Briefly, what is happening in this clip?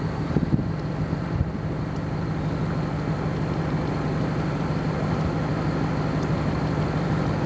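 A steady low engine hum, like a vehicle idling, that holds an even pitch.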